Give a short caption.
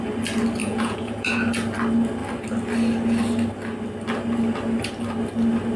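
Metal chopsticks clicking and scraping against a porcelain bowl, with soft mouth sounds of eating, over a steady low hum.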